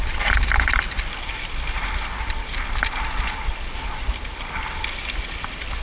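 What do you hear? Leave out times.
Cyclocross bike rolling down a dry dirt singletrack: tyres on loose dirt, and the bike rattling with sharp knocks as it hits bumps, over a steady low rumble.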